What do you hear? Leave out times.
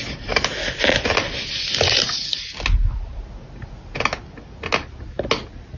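Metal spoon digging and scraping through dry sand in a plastic bucket.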